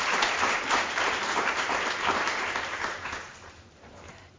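Audience applauding, with many hands clapping, fading away about three and a half seconds in.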